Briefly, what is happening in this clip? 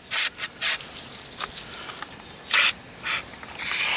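Aerosol brake cleaner sprayed into a scooter speedometer cable sheath, flushing out the old factory grease. It comes as a run of hissing blasts.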